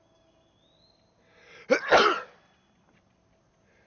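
A man sneezes once, about two seconds in: a short breathy intake, then a loud, sharp sneeze. The sneeze is set off by the IPA beer he is drinking.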